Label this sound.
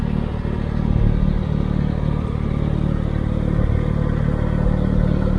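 snowblower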